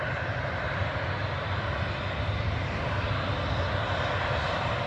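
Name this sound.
jet engine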